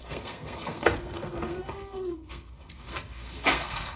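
Plastic packaging crinkling and rustling as packages are handled, with a short whine about a second in and a loud thump of something set down near the end.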